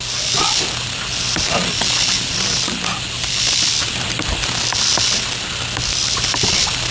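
Irregular sharp clicks and taps, around nine over several seconds, from a cast net being handled on a wooden dock. A low steady hum and a faint hiss lie underneath.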